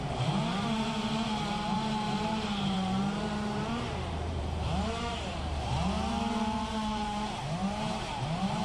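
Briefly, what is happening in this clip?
An engine revving up and down over and over, its pitch rising and falling in quick swells.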